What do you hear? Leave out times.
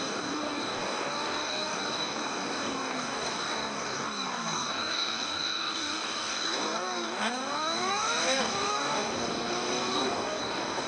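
Motorcycle engine under way, its note rising and falling with throttle and gear changes, over steady wind and road noise.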